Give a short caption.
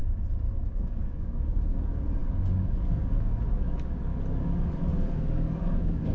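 Steady low rumble of a van on the move, with engine and tyre noise heard from inside the cab.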